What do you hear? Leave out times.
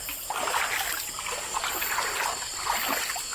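People wading through shallow water.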